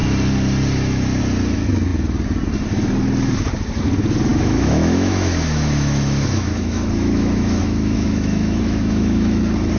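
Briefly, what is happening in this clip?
ATV engine running under load, its pitch rising and falling several times as the throttle is opened and eased off.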